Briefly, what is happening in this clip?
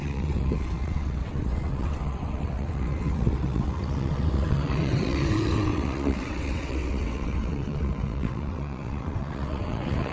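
Road traffic passing on a busy road: cars, motorcycles and trucks go by with a steady rumble.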